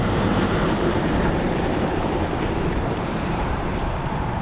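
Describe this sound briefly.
Military Land Rover Defender's diesel engine and tyres on a gravel track as it drives past.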